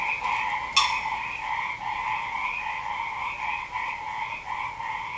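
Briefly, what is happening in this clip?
A percussion instrument worked with a thin stick gives a steady two-pitched ringing that wavers in quick pulses and slowly fades.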